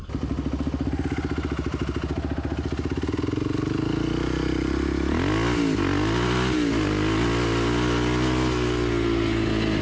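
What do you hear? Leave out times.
ATV engine running as the quad rides along.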